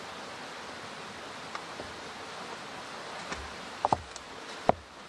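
Steady hiss with a few light clicks, then a cluster of sharper clicks about four seconds in and a single sharp knock just before five seconds, as things are handled on dry leaf litter by a rock.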